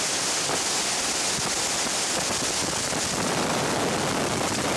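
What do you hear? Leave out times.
Loud, steady rush of freefall wind blasting over the camera microphone, swelling and easing slowly.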